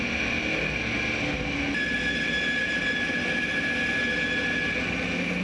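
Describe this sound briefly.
SK Modified race car's small-block V8 at race pace, heard on board: the engine note drops going into each turn and climbs again down the straights, lap after lap.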